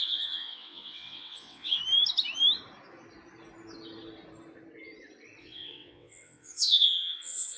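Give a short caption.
European robin singing.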